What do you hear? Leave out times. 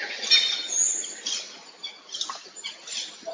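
Birds calling: short high chirps and whistled notes over a faint hazy background, with a few short clicks in between.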